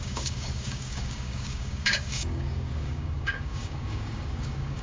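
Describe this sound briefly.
Low, steady rumble of an engine running close by, with a few sharp knocks and clatters over it.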